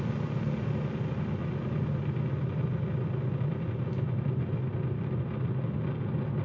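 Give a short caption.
Low, rumbling bass drone held at a steady level, its high end slowly dulling.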